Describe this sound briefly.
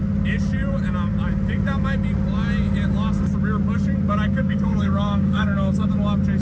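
A man talking over the steady engine and road drone inside the cabin of a 1972 Mazda RX-2 with a swapped Gen V L83 5.3-litre V8, cruising at highway speed.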